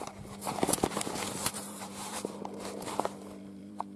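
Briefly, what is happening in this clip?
A handheld video camera clattering onto a concrete floor after slipping from oily hands.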